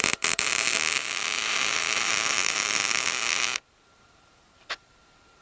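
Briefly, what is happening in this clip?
Wire-feed welder tacking a steel patch plate onto a car's frame rail.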